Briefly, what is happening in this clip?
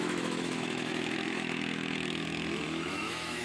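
Bennche Bighorn 700 UTV engine revving up and down as it spins doughnuts, its pitch rising and falling again and again.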